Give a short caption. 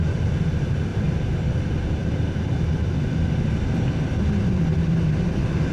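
Steady rush of air past a glider's cockpit on aerotow, under the low drone of the tow plane's propeller engine ahead, which rises and falls a little in pitch a few times.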